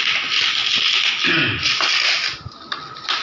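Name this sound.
bubble wrap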